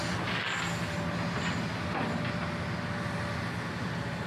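Heavy diesel earthmoving equipment running steadily, a Hitachi 870 excavator working a haul-truck loading face, with a short rushing burst about half a second in and a smaller one about two seconds in.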